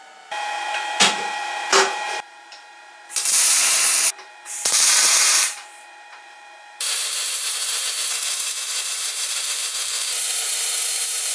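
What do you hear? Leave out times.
MIG welding on sheet steel: short bursts of crackling hiss from tack welds.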